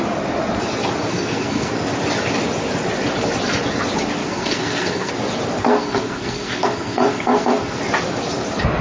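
Sugar syrup boiling hard in a steel pot, a steady bubbling hiss. About five and a half seconds in come a handful of short sharp knocks, the loudest first, and near the end the sound changes abruptly.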